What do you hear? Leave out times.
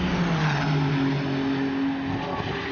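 Track-day cars' engines heard from beside the track as several cars pass, their notes rising and falling in pitch as they accelerate, shift and go by, over a steadier engine hum.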